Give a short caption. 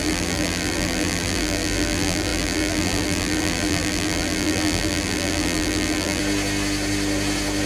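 Bush WMDF612W washing machine in its wash cycle: after a short pause and a click.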